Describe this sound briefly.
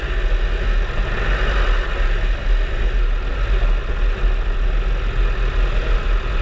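Off-road vehicle's engine running as it drives along a muddy, rutted lane, heard from a camera mounted on the vehicle, with a heavy low rumble throughout.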